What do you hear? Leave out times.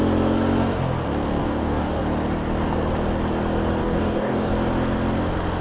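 Mondial motorcycle engine running under way.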